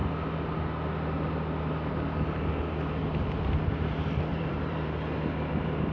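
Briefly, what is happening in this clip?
Motor scooter engine running while riding along a road.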